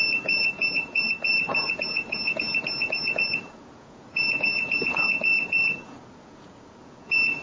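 KMOON KKM828 handheld oscilloscope-multimeter giving a short high key beep at each button press as its trigger level is stepped: a rapid run of beeps, about four or five a second, that breaks off a little after halfway, resumes for about a second and a half, and ends with a single beep near the end.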